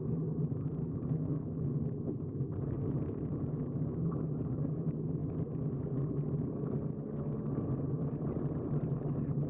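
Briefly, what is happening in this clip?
Subaru rally car's flat-four engine pulling hard at high revs, heard from inside the cabin at speed on a gravel stage, with a hiss of gravel and tyre noise that comes and goes.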